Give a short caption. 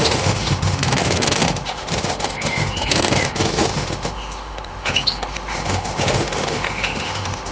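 European goldfinches (jilgueros) in breeding cages fluttering and flapping their wings, in short irregular bursts, with brief high chirping calls scattered between them.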